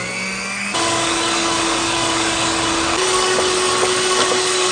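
Scarlett electric hand mixer on its stand running, its beaters creaming butter and sugar in a steel bowl, the motor giving a steady whine. It steps up louder about a second in and shifts slightly in pitch midway, with a few faint ticks.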